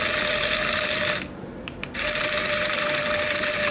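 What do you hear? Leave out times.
Small electric motor and plastic gear train of a remote-control Hercules beetle toy running in stop-start bursts as its legs crawl.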